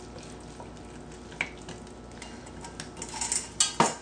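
Metal spoon stirring cornmeal dumpling batter in a glass mixing bowl: soft scraping at first, turning to a quick run of clinks and scrapes about three seconds in, with two sharp ringing clinks of metal on glass near the end.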